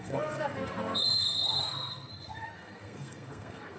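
A referee's whistle blown once: a single high, steady blast of about a second, starting about a second in, as the action on the mat is stopped. Shouting voices can be heard just before it, with quieter voices after.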